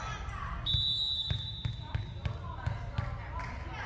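Volleyball bounced repeatedly on a hardwood gym floor, about three bounces a second, as the server readies to serve. A long, high whistle blast, the referee's signal to serve, comes about a second in, with voices chattering in the gym.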